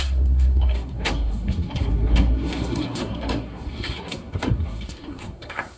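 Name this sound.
jack stand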